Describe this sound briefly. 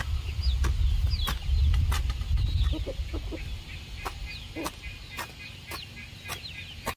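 Chickens.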